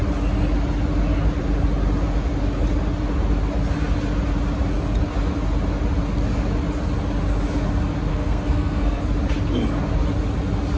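Steady low rumble and hum inside a Kawasaki & CRRC Sifang C151C metro car standing at a platform with its doors open, its onboard equipment running while the train is at rest, with a single steady hum note.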